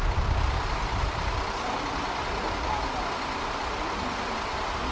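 Diesel railcar running, heard from inside the passenger car: a steady low rumble of engine and running gear, strongest in the first second or so and easing after that.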